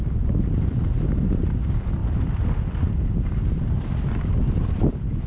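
Wind buffeting the microphone of a camera carried by a downhill skier, a steady low rumble, with the hiss of skis sliding over packed snow.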